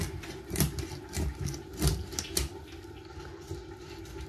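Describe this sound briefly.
A large chitol fish being sliced on a boti's upright curved blade, its scaly skin and flesh crackling and clicking against the blade.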